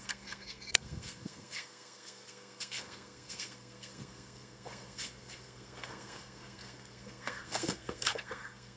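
Scattered light clicks and knocks of handling, with one sharp click about a second in, over a steady low hum.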